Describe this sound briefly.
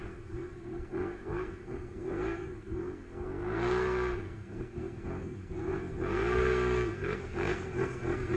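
ATV engines idling with repeated short throttle blips.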